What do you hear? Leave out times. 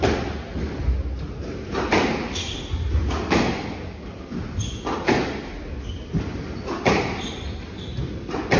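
A squash rally.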